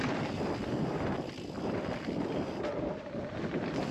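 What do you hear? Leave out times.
Santa Cruz Bullit electric mountain bike riding fast down a dirt singletrack: tyres rolling over the dirt and the bike knocking over bumps, with wind rushing over the microphone.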